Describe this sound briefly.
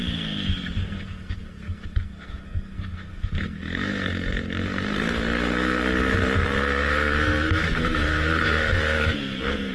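Youth ATV engine heard from on board, revving up and dropping back again and again as the throttle is worked.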